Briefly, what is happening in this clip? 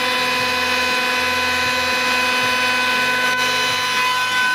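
Handheld electric grinder shaping Alaskan yellow cedar.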